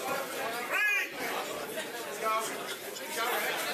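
Ringside crowd of boxing spectators chattering and calling out, with one loud raised voice about a second in.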